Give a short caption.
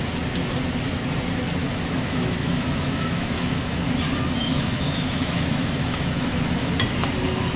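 Sweet potato sticks sizzling steadily in hot oil in a stainless steel pan, the oil still bubbling hard because the sweet potato is not yet cooked.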